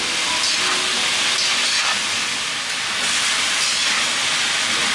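Grated cabbage, carrot, capsicum and onion sizzling as they are sautéed in a hot iron kadai. A spatula stirs them, scraping against the pan now and then.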